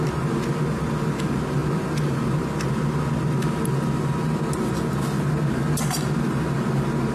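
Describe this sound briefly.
A steady low machine hum runs throughout.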